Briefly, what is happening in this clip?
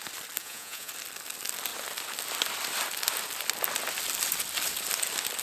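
Small campfire of birch bark and kindling sticks catching: a hissing crackle full of sharp little pops, growing steadily louder as the flames build.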